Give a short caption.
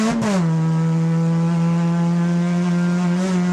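Race car engine heard from inside the cabin, running hard at high, nearly steady revs.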